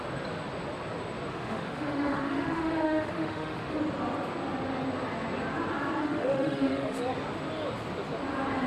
Stockum, Düsseldorf, Deutschland - düsseldorf, trade fair, hall 16
Inside hall 16 of the Düsseldorf trade fair during the DRUPA. Soundwalk through the hall recording the sound of a product presentation in the overall fair ambience with interantional visitors.
soundmap nrw - social ambiences and topographic field recordings